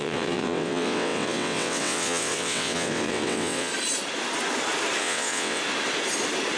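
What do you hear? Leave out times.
Freight cars of a passing train rolling through a grade crossing at speed: a steady rumble of steel wheels with rapid clicking over the rail joints.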